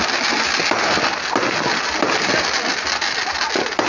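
Fireworks display: several sharp bangs of shells bursting over a continuous dense crackle.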